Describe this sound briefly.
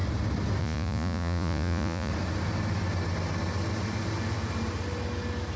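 Diesel locomotive engine running loud and close as a train passes.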